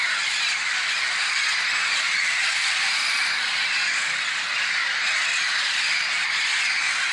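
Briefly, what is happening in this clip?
A large flock of small birds perched on overhead power lines, calling all at once: a dense, continuous chatter of squeaks and squawks that holds steady throughout.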